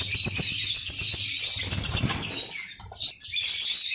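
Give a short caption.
A flock of peach-faced lovebirds in a cage chattering together: a dense, continuous high-pitched chatter with squawks. A low steady hum sits under it for stretches.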